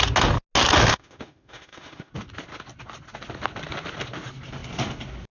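Plastic candy bags crinkling as they are handled, with two loud bursts in the first second, then fainter rustling and crinkling of packaging being handled. The sound cuts off suddenly near the end.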